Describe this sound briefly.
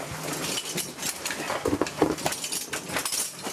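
Rescue stretcher and its metal hardware being hauled up a narrow rock shaft.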